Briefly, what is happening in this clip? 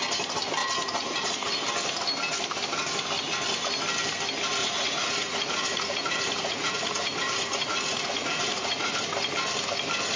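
SF-60K automatic screw counting and packing machine running, its vibratory bowl feeder rattling the screws in a dense, continuous stream of small metallic clicks over a steady machine hum.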